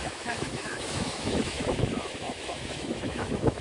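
Wind buffeting the microphone on a boat under way at sea, over a steady low rush of the boat and water; a woman's voice speaks briefly near the start and again near the end.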